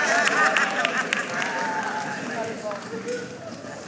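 Congregation getting to its feet: a faint murmur of many voices with scattered small knocks and shuffling, dying away over a few seconds.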